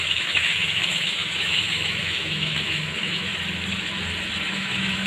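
Chicken pieces in a tomato-and-spice masala sizzling steadily in a frying pan, with a spatula stirring the mixture in the second half.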